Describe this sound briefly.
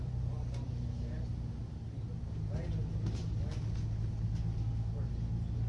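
Alexander Dennis Enviro 500 double-decker bus's diesel engine running, heard from inside the passenger saloon as a steady low drone.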